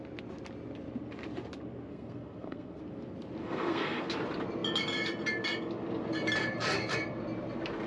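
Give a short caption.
A glass-door drinks cooler is opened.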